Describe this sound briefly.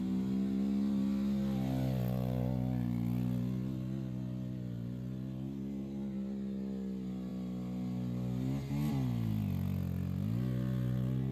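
ATV engine running and being revved up and down.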